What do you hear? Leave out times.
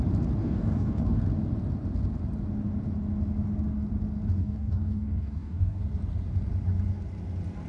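Cabin noise of a Boeing 737-800 taxiing after landing: a loud, steady low rumble from its CFM56 engines and rolling wheels.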